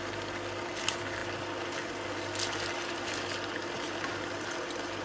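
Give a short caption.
Beef and vegetables sizzling in a frying pan as a wooden spatula stirs fresh bok choy through them, with a few sharp taps and scrapes of the spatula against the pan. A steady low hum runs underneath.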